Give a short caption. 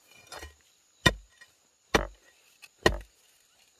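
A long-handled digging tool chopping into stony soil to dig a post hole.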